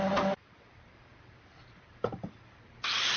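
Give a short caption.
A combination jointer-planer's motor hums steadily as a board is fed over the cutter head.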